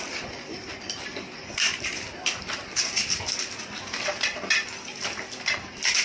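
Scattered small crunches and clicks of crisp panipuri shells being cracked open with fingers and chewed.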